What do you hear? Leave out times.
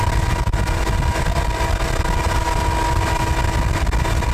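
Steady heavy rumble of a moving vehicle pacing a Canadian Pacific diesel freight locomotive. Road and wind noise blend with the locomotive's running, and a steady whine runs through it.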